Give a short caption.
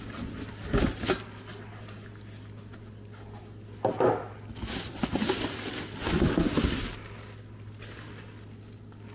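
Cardboard box and packaging being handled: a series of separate knocks and rustles from the box flaps and inserts.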